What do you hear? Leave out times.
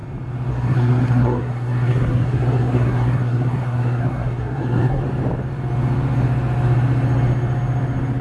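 EMD F40PHM-2 diesel locomotive's 16-cylinder two-stroke engine running steadily with a deep, even hum.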